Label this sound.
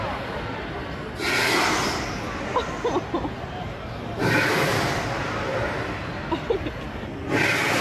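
gas flame tower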